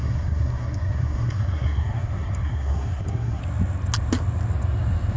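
Diesel locomotives of an approaching freight train: a steady low rumble that grows slightly louder toward the end, with a couple of short clicks about four seconds in.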